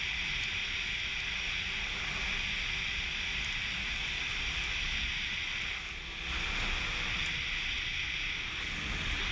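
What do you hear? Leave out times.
Wind rushing over the camera microphone on a sport motorcycle cruising at steady speed, with the engine's faint steady tone underneath.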